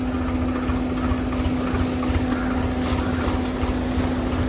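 Vehicle engine idling steadily: a low rumble with a steady hum.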